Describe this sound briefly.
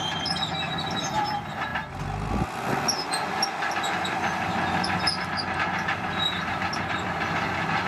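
Komatsu D65PX crawler bulldozer's diesel engine running steadily under load while it pushes stumps and brush.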